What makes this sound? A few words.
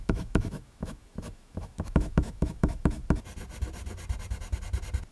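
pencil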